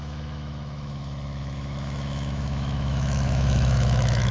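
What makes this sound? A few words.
airplane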